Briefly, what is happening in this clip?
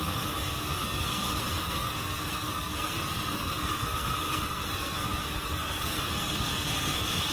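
Steady running noise of a vehicle travelling along a road: a constant low rumble with a steady hum, and wind on the microphone.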